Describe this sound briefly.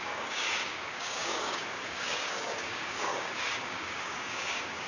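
Loaded freight wagons rolling past at close range: steady rumble and rattle of steel wheels on the rails.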